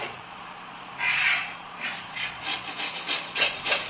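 Fresh cucumber being grated on a flat hand-held steel grater: rasping strokes, one longer stroke a little after a second in, then quicker strokes about three a second.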